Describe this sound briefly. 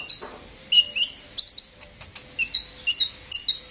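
Male sunbird singing a fast, high-pitched run of short chirps and quick trills, with a couple of brief pauses.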